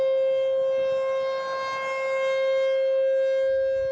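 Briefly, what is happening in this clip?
ASC T-128 rotating outdoor warning siren sounding a single steady tone.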